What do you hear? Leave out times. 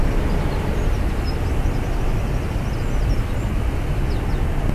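Dawn chorus of birds: many short, high chirps and trills, faint against a steady rushing background noise.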